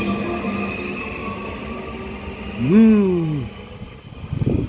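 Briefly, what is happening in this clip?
Škoda RegioPanter electric multiple unit.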